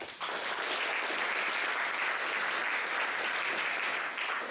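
Audience applauding: steady clapping that starts just after the opening and dies away near the end.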